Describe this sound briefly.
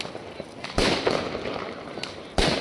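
Fireworks going off.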